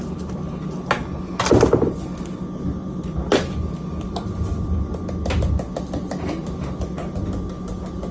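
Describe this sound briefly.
Spice jars being handled while seasoning salmon.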